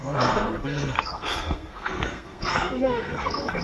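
A man breathing hard through his mouth while hiking up a steep trail, a run of quick, audible breaths in and out, out of breath from the climb. Voices are faint behind.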